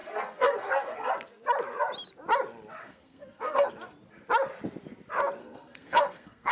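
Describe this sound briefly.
Several dogs barking over and over, short sharp barks that overlap one another.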